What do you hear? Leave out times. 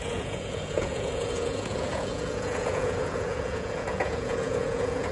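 An electric winch running steadily as it pulls a car up onto a car trailer, with a few knocks from the car and trailer along the way.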